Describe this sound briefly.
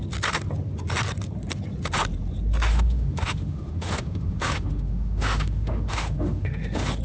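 Plastic irrigation cap being unscrewed by hand.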